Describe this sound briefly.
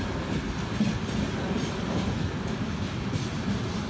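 Freight train of coal cars rolling past: a steady rumble of steel wheels on rail with the clickety-clack of wheels over rail joints.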